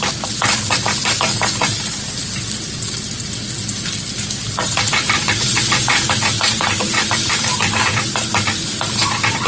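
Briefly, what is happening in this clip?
Chopped garlic sizzling in hot oil in a metal wok, stirred with a wooden spatula that scrapes and knocks against the pan.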